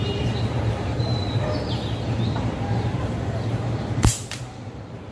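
A slingshot shot: one sharp, loud snap of the rubber bands and pouch as they are released, near the end, followed at once by a fainter tick.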